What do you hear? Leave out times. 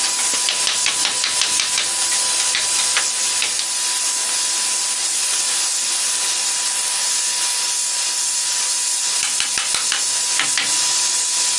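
Steady hiss of steam as a red-hot steel tire, shrunk onto a wooden wheel, is cooled with a water hose. Short runs of quick, sharp clicks come through the hiss.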